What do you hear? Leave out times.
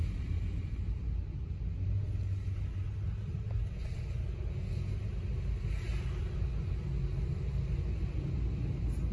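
Car engines and tyres on a wet road, heard from inside a following car's cabin: a steady low engine sound, with a Chevrolet Corvette C7's V8 ahead.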